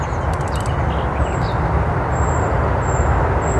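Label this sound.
river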